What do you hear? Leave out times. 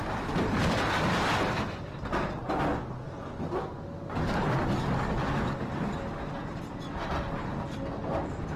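Hidromek 390 hydraulic excavator, with its six-cylinder Isuzu diesel, working under load while loading a truck.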